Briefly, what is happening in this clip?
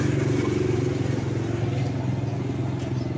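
A motor vehicle passing by: a steady low engine hum.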